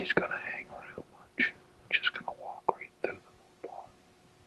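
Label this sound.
whisper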